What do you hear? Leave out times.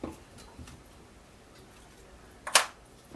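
Steel rotary hammer drill bits clinking and ringing against each other as they are picked up and set down on a metal workbench.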